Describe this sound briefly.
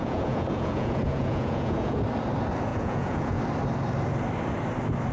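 A car driving steadily at speed: a constant low engine drone mixed with road and wind noise, heard from inside a moving car.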